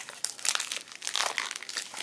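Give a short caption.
Crinkling and tearing of a football card pack's wrapper as it is opened by hand, in irregular bursts.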